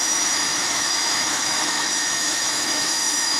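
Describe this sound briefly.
Steady jet whine from an idling regional jet: several held high tones over a continuous hiss and a low hum, unchanging.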